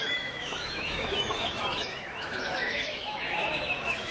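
Many caged white-rumped shamas (murai batu) singing at once: a dense, overlapping chorus of whistles and chirps.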